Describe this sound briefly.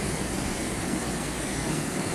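Waterfall pouring into a rock-walled plunge pool: a steady, loud rush of falling water.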